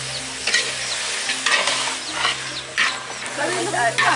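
A metal ladle scraping and clanking against a large wok as skinned frogs are stir-fried, with about four strokes a second or so apart over a steady sizzle of hot oil.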